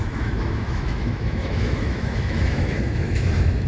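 Double-stack container well cars of a CSX intermodal freight train rolling slowly past, a steady low rumble of wheels on rail.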